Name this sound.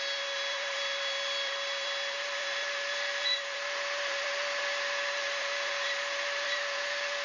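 rotary tool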